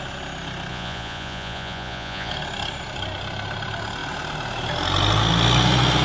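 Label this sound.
tractor engine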